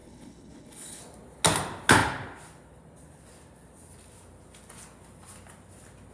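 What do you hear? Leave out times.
A string of scattered knocks and clatters.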